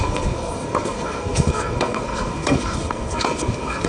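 Tennis rally on a hard court: sharp pops of the ball coming off the racket strings and bouncing on the court, about one a second.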